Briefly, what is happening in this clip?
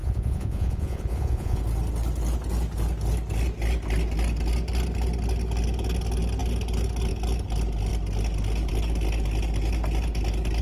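Chevrolet Corvette Z06's V8 engine and exhaust running loud and steady, heard close to the tailpipes, with a deep low drone.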